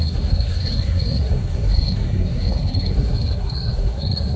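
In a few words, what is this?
cricket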